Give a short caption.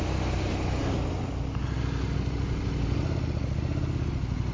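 A motorcycle's V-twin engine running steadily at road speed, with wind rushing past the bike-mounted microphone.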